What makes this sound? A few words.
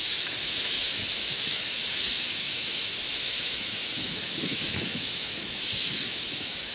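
steam locomotive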